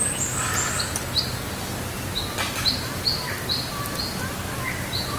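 Birds chirping: a string of short, high notes, two or three a second at times, over a faint steady background hum.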